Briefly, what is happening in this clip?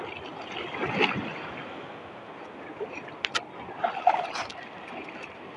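Shallow sea water washing and sloshing as small waves pass.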